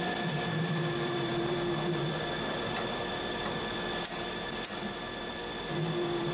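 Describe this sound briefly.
EagleTec EA-TL1530B CNC wood lathe running, with a steady whine from its spindle and drive motors as the cutter turns a wooden pen container.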